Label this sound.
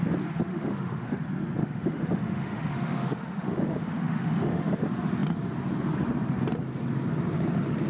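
motorcycle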